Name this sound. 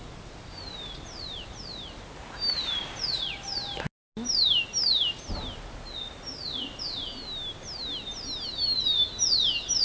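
bird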